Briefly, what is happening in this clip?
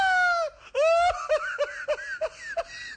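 A man laughing hard: a long, high-pitched whoop of laughter that falls in pitch.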